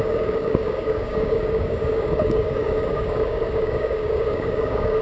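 Muffled underwater sound from a camera held below the surface: a steady hum over a low rumble, with a few faint clicks.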